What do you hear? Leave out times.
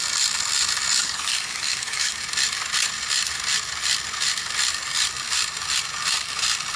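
Battery-powered Tomy Plarail S-46 Doraemon tram switched on and running on plastic track. Its small motor and gears whir.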